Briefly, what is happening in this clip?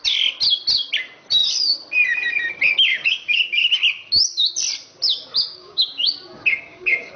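Oriental magpie-robin singing: a rapid, varied stream of clear whistles, slurred rising and falling notes and chirps, with barely a pause.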